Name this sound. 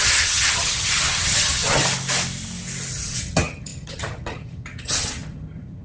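air gun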